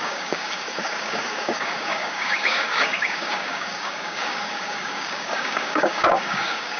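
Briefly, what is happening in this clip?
Wooden poles and log pieces knocking together as they are handled and laid on the ground: a few scattered wooden knocks.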